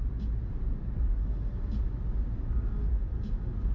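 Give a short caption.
Car on the move: a steady low rumble of road and engine noise.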